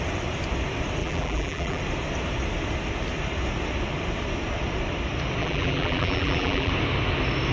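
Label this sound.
waterfall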